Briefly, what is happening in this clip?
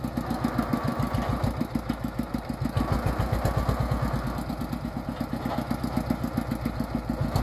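Chinese single-cylinder diesel engine of a Vietnamese three-wheeled công nông dump truck running with a fast, even knock.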